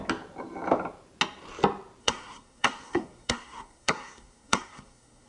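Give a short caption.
A steel burnisher is drawn over and over along the edge of a card scraper clamped in a vise, in about twenty short, quick strokes that turn its burr out again. After a short pause come five longer strokes of the freshly burred card scraper shaving a hardwood board and raising curls.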